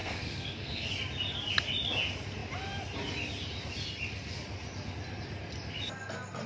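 Outdoor ambience of birds chirping over a steady low rumble, with one sharp click about one and a half seconds in. The background changes abruptly near the end.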